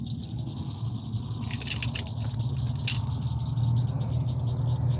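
A quick cluster of light rattling clicks, then one sharp click about a second later, as a small channel catfish is handled and hung on a line and hanging fish scale. A steady low hum and a high, insect-like drone run underneath.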